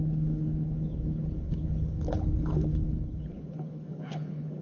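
Electric bow-mount trolling motor on a jon boat humming steadily; its low rumble and upper tone drop away about three and a half seconds in, leaving a thinner hum. A few light knocks sound on the boat.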